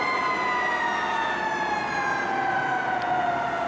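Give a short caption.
Fire apparatus siren on a code 3 emergency response.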